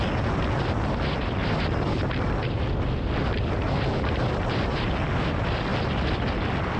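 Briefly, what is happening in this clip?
Dirt bike engine running steadily on the move, buried in heavy wind buffeting on the microphone.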